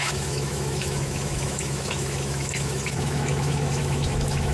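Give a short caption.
Tofu slices deep-frying in a wok of hot oil.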